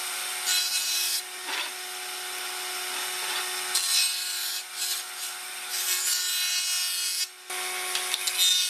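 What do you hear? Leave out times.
Jointer (surface planer) of a combination woodworking machine running and planing boards in several passes: a steady motor hum, with loud rushing cutting noise each time a board is fed across the cutterhead.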